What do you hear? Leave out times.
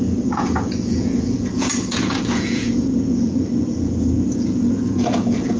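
Light, scattered clicks and taps of kitchenware being handled on a worktop.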